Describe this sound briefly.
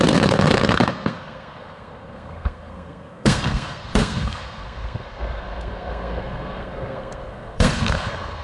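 Aerial fireworks shells bursting.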